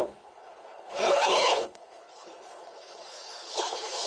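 An object knocked down and then scraped across wood, with a short squeak that rises and falls during the scrape. A rushing noise builds near the end.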